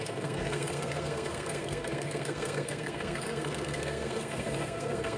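Benchtop drill press motor running steadily while its bit bores holes through a stack of 6 mm plywood pieces.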